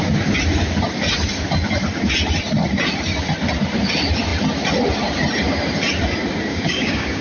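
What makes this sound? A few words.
train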